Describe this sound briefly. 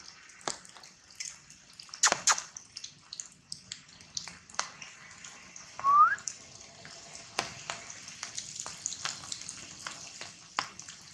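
Rain dripping on forest leaves: irregular drops and ticks over a steady hiss.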